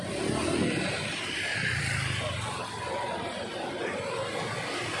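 Street traffic in a narrow lane: motor scooter and car engines running at low speed, with a low engine rumble that swells about two seconds in.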